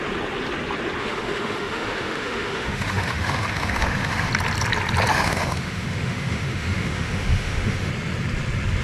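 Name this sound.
flowing water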